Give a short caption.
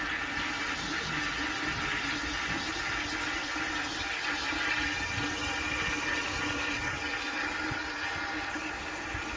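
Restored 2-gallon cast-iron high-level toilet cistern refilling through its high-pressure float valve.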